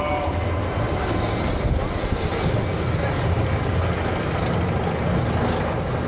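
Expedition Everest roller coaster train rolling along its steel track just past the top of the lift hill: a steady low rumble of the wheels and running gear.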